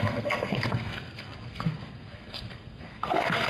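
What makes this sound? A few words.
splashing water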